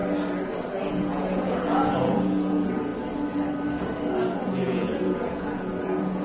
The Dock Arts Centre, Carrick on Shannon, Co. Leitrim, Ireland - The Sunken Hum Broadcast 347 - Exhibition Opening - Willie's Film Playing - 13 December 2013
The sound of "The Sun Sets At A Foot's Pace" showing at the exhibition opening with people walking around and talking in the background.
13 December 2013, 20:00